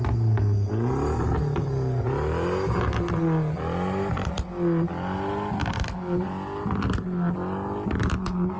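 Second-generation Mini Cooper S Clubman engine and centre-exit twin exhaust revved hard again and again, the pitch rising and falling with each blip, for a sound-level meter reading at the tail pipe. Sharp cracks come between several of the revs.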